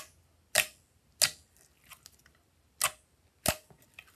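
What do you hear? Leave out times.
Glossy slime being pressed and squeezed by hand, giving sharp, irregular pops and clicks as trapped air bursts out, some two dozen of them.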